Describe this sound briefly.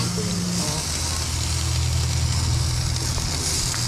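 Chicken sizzling on the hot grates of a gas grill as it is brushed with barbecue sauce: a steady, crackling hiss over a low steady hum.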